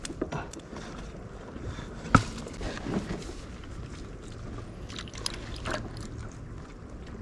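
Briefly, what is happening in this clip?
Scattered knocks and clatter of fishing rods and gear against the canoe.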